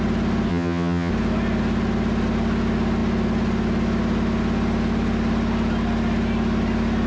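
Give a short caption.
A freshly built Buick 455 Stage 1 V8 runs at a steady, unchanging speed during its first-start camshaft break-in.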